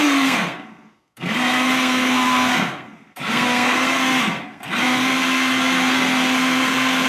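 Vitamix 5000 blender running on high in four runs of about one to two and a half seconds each, the motor pitch dropping away each time it is switched off, as it blends a thick avocado and banana mix.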